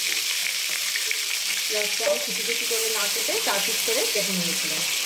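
Chopped onions sizzling steadily in hot oil in a kadhai while a spatula stirs them.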